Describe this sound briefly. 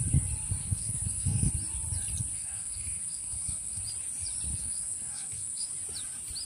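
Rural outdoor ambience: faint bird chirps over a steady high-pitched hiss, with irregular low bumps on the microphone.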